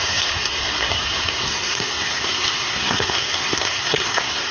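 Water drops falling on wet leaves and forest litter after rain, a soft steady hiss with scattered light ticks. Two sharper ticks stand out about three and four seconds in.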